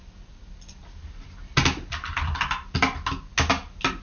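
Computer keyboard typing: a quick run of keystrokes starts about two seconds in, after a quiet stretch, and lasts about two seconds.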